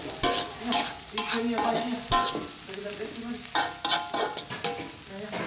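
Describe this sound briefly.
Metal spatula scraping and knocking against a wok in irregular strokes while chili paste and petai beans fry in oil with a steady sizzle.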